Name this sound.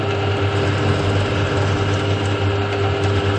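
milling machine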